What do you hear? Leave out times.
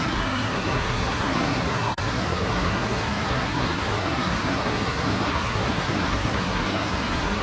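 Mountain river flowing: a steady, unbroken rush of water.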